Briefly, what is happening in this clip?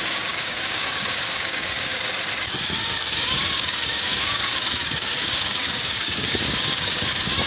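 Electric drill spinning the input shaft of a homemade PVC tandem-axle gearbox, turning the wheels.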